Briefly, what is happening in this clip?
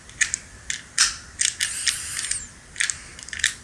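About a dozen faint, irregular metal clicks and light scrapes as a steel pick, pushed in beside the shackle of a Master Lock No. 5 padlock, works the latch aside and releases the shackle without the key: a latch bypass.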